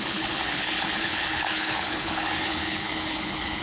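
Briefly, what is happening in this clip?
Remote-control LEGO Technic car running on asphalt.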